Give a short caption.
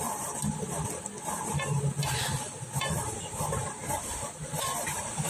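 A spatula scraping thick, oily sambal sauce out of a wok onto a serving plate, with irregular scrapes and a few light knocks against the pan.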